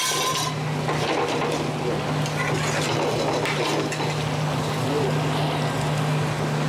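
Steady hum and rush of a restaurant kitchen's gas burners and extraction, with a metal ladle knocking and scraping in steel karahi pans of simmering curry; the sharpest knock comes just after the start.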